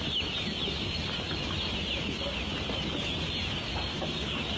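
A brood of Pekin ducklings peeping: many overlapping short, high peeps at once, steady throughout.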